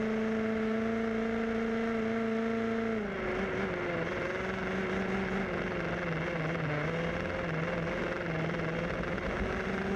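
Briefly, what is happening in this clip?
HPI Baja 5B SS RC buggy's two-stroke petrol engine running at speed, heard from on board, with a rushing noise of wind and tyres underneath. Its high, steady note dips and climbs back several times as the engine speed falls and rises.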